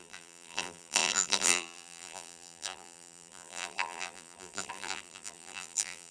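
Metal tools working on a garden tractor: irregular clicks and clinks, with a louder cluster of clanks a little under a second in, one of which rings briefly, and another run of clicks around three to four seconds in.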